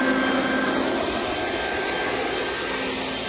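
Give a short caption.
Harbor Freight Portland 12-amp corded electric 3-in-1 blower-vacuum-mulcher running in blower mode, blowing dry leaves. A steady motor whine sits over a rush of air.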